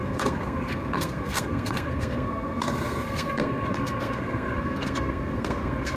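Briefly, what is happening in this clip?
Tennis ball rallied against a concrete practice wall.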